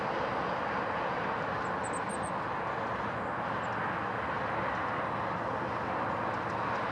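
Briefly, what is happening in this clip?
Steady drone of distant engine noise, with a few faint high chirps.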